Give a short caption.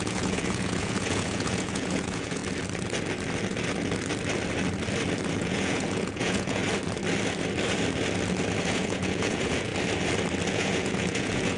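Winda Lighthouse ground fountain firework spraying sparks with a steady hiss and crackling.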